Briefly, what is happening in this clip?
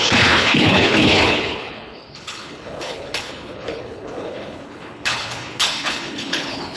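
Knocks, taps and thuds of an LED light fixture being handled and mounted on a garage ceiling.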